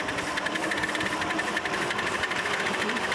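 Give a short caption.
A 5-inch gauge live-steam locomotive under way, its exhaust beating in a fast, even rhythm.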